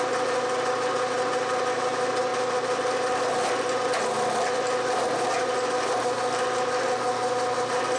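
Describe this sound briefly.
Bridgeport milling machine running, a steady machine hum with a few constant tones, as a 5/16-inch stubby drill bit bores through a metal bar.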